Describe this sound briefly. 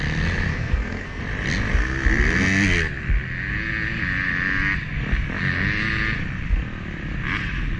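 Motocross dirt bike engine revving up and falling back repeatedly as it is ridden, heard from an on-board action camera. Under it runs a dense, rough low rumble with many small knocks.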